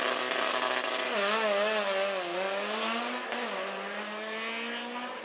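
Drag-racing car engine held at steady revs on the start line, then launching about one and a half seconds in. The note wavers, then climbs as the car accelerates away down the strip, dipping briefly about three and a half seconds in.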